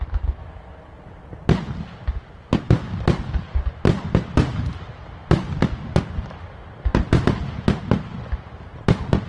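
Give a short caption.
Aerial firework shells bursting in sharp bangs.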